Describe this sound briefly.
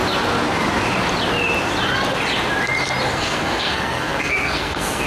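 Outdoor ambience with small birds chirping on and off, short high chirps scattered throughout.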